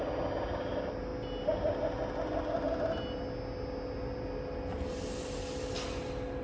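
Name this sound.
industrial machine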